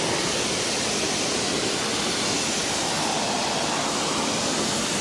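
Steady rushing hiss of a pressure washer's water jet spraying.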